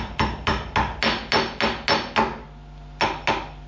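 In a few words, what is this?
hammer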